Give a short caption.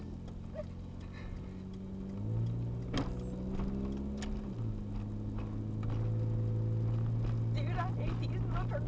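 Car engine and road noise heard from inside the cabin while driving, with scattered knocks and rattles.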